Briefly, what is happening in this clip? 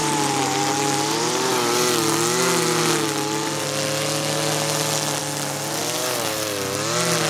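Husqvarna 323R two-stroke brushcutter running under load, held short of full throttle.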